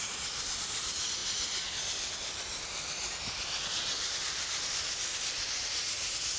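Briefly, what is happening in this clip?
HG 3/4 rack steam locomotive working uphill at a distance, a steady hiss of steam and exhaust.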